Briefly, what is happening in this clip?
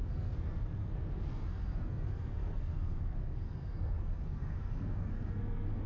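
Road noise heard inside a moving car's cabin at highway speed: a steady, low rumble of tyres and engine.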